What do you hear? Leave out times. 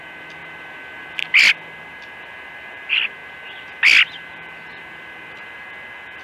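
Sharp taps of a northern flicker's bill striking the suet and wire suet cage as it feeds.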